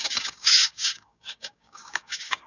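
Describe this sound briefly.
A pen scratching lines along a steel ruler on a polystyrene foam sheet: short rubbing strokes with pauses between them.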